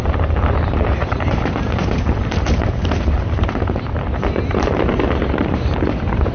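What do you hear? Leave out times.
Aerial fireworks display at its height: many shells bursting in rapid, overlapping bangs with crackling in between, over a constant deep rumble, with no pause.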